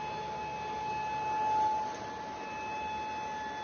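Kündig wide belt sander with a planer head running while a board feeds through: a steady high whine over a continuous mechanical noise.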